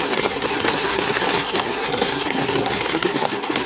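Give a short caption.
A sled being dragged over crusted ice, its runners scraping and crackling in a loud, dense rush.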